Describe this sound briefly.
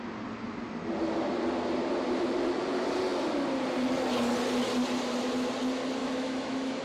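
Nissan F50 Cima's exhaust note echoing in a road tunnel.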